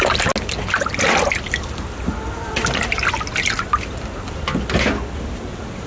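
Water splashing and dripping as round green eggplants are rubbed and lifted by hand in a metal basin of water, in irregular splashes that thin out towards the end.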